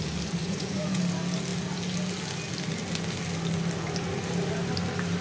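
Potato naan shallow-frying in hot ghee in a wok: a steady sizzle with many small crackles, over a steady low hum.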